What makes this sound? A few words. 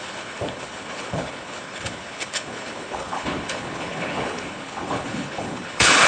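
rifle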